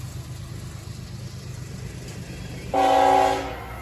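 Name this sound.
train horn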